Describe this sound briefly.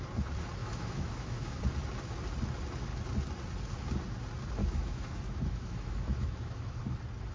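Rain falling on a car's windshield and roof, heard from inside the cabin while driving, with low road and engine noise beneath.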